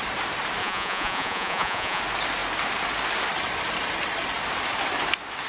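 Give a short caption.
Hail and rain falling steadily on the street and parked cars, a dense even hiss with scattered small ticks.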